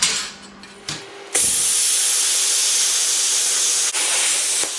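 Hand-held plasma cutter cutting a small tab out of sheet steel, a loud steady hiss. A few short clicks and puffs come first, the cut starts about one and a half seconds in, dips briefly about four seconds in, and cuts off near the end.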